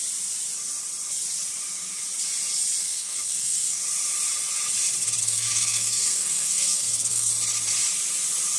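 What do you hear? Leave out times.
ACCTEK fiber laser tube-cutting machine cutting 25 mm square steel tube.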